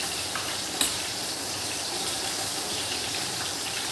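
Tilapia pieces frying in mustard oil in a pan, a steady sizzle, with a spoon tapping once against a glass bowl about a second in.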